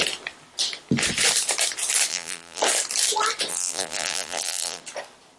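Crinkling and rustling of kit packaging and small craft-kit pieces being handled, in short irregular bursts.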